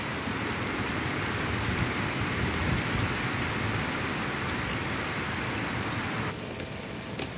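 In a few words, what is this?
snowstorm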